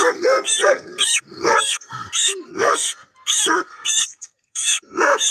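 Kohati Gultair dog barking in a rapid series, about two to three barks a second, with a brief pause about four and a half seconds in.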